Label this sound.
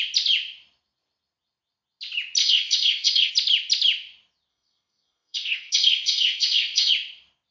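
prinia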